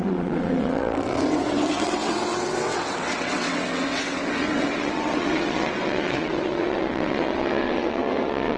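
Two Dodge Challengers launching side by side in a drag race, their engines accelerating hard, the pitch climbing, dropping back at gear changes and climbing again as they pull away down the strip.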